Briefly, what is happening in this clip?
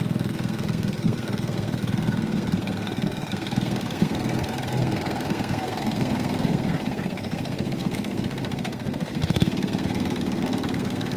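Single-cylinder diesel engine of a Kubota two-wheel walking tractor running steadily with a fast knocking beat, while the tractor works with its steel cage wheels and blade.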